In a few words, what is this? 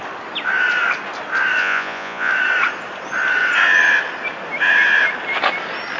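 bird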